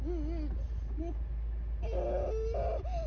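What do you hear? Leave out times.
A young child crying and wailing in a tantrum.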